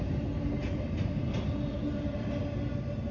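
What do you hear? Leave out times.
Double-stack intermodal freight train's well cars rolling past at trackside: a continuous rumble of steel wheels on rail, with a faint steady squeal and a few sharp clicks from the wheels over the rail.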